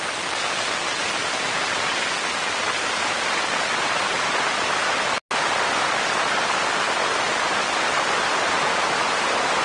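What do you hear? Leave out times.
Wind rushing over the microphone of a camera mounted on the outside of a fast-moving car, a steady loud hiss in which no clear engine note stands out.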